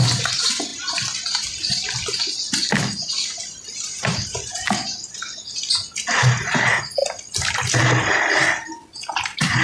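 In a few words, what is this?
mud slosh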